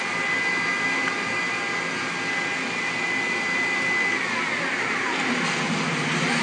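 Stepper drive motors of a vertical CNC plasma table moving the gantry and torch carriage, with a steady high whine. About four seconds in, the pitch glides down, then rises back up near the end as the axis slows and speeds up again.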